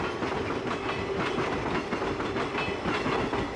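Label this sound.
train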